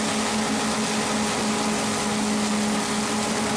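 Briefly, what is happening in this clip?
Fendt 720 Vario tractor and its Herder flail mower and suction combination running steadily while mowing a ditch bank: a continuous drone with a strong steady hum over a wide hiss.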